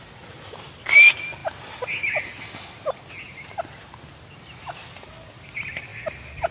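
Grey francolin making soft, short clucking notes at irregular intervals, with one louder, sharper burst about half a second in.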